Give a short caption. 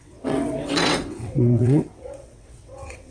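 Small plastic clicks and creaks as a phone charger's plastic case is pried apart by hand.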